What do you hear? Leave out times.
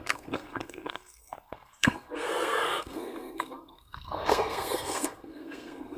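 Close-up mouth sounds of a person chewing crispy fried pork: repeated crunches and wet chewing.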